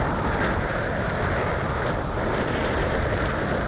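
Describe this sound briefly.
Wind buffeting the microphone over water rushing past the hulls of a Tornado racing catamaran sailing fast.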